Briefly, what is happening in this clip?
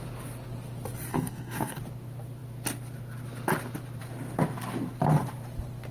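Hands handling a paper manual, a cardboard box and the earphones' cable.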